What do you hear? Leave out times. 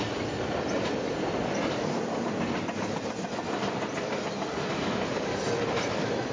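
Double-stack intermodal container train of well cars rolling past: a steady, loud rumble and clatter of steel wheels on the rails, with a few brief high wheel squeals now and then.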